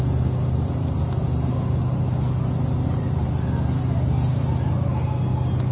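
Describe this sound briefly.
A chorus of insects droning steadily at a high pitch without a break, over a steady low hum.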